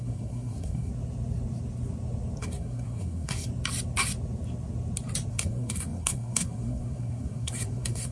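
Short light clicks and ticks of a polymer pistol frame and its small parts being handled and worked, in scattered groups starting about two seconds in, over a steady low hum.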